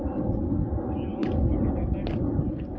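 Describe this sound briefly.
Open-air baseball field ambience under a steady low wind rumble on the microphone. Sharp pops sound again and again as baseballs are thrown and caught in leather gloves. Players call out faintly now and then from across the infield.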